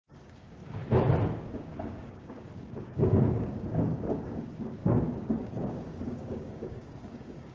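Thunderstorm: steady rain with rolls of thunder, the strongest rumbles about one, three and five seconds in.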